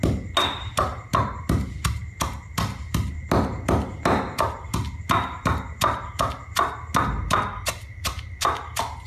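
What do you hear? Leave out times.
Pestle pounding garlic, salt, sugar and green bird's-eye chilies into a paste in a stone mortar.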